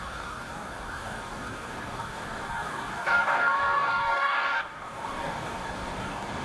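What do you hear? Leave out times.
NJ Transit Hudson-Bergen Light Rail car, a Kinki Sharyo light rail vehicle, approaching with a steady motor whine.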